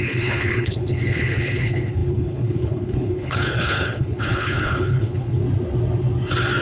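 A person breathing slowly in and out close to the microphone, several soft breaths, over the steady low hum of a parked car's cabin. There are a couple of faint clicks about half a second in.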